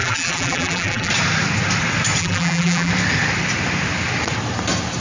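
A few sharp clicks and clinks of a metal spoon and lid against a frying pan, the loudest near the end, over a steady low rumble.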